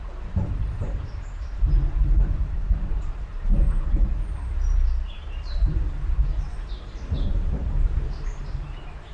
Rue Léon Metz, Esch-sur-Alzette, Luxemburg - cars hitting manhole percussion
cars at the nearby junction hit a manhole cover, which can be heard in a tube, 50m away under this bridge
(Sony PCM D50, Primo EM272)